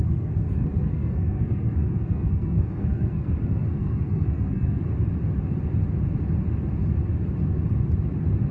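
Steady low rumble of a jet airliner in flight, heard from inside the cabin at a window seat over the wing; an even roar with no distinct tones or changes.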